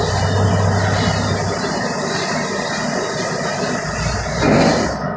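Roll-over car wash machine running: a steady mechanical hiss and rush, with a louder swell about four and a half seconds in.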